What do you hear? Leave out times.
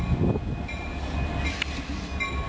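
Union Pacific SD70M diesel-electric locomotives passing close with a steady low engine rumble.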